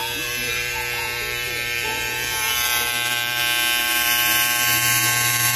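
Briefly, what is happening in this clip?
Gold cordless electric hair trimmer running with a steady buzz as it trims the beard line.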